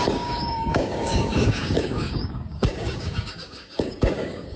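Aerial fireworks going off overhead: six sharp bangs, roughly one a second, the last two close together, over a haze of crackle. A thin steady whistle sounds between the first two bangs.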